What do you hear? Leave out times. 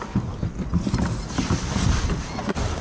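Irregular knocks, clicks and creaks of fishing gear being handled aboard a plastic kayak, over a steady low rumble.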